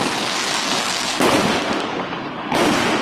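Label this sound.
fireworks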